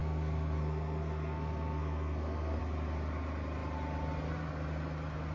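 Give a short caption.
A 2000 Case IH MX240 tractor's 227 hp CDC diesel engine running steadily while the tractor drives around.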